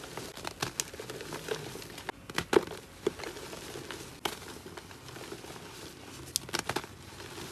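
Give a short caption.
Dry gym chalk crushed and crumbled between the hands: soft crackling crunches and crumbling powder.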